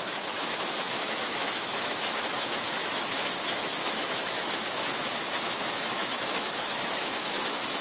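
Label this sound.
rain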